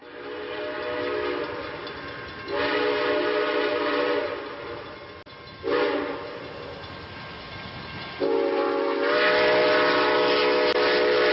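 Train horn sounding a chord of several notes in four blasts: long, long, short, long. This is the signal a train gives when approaching a level crossing.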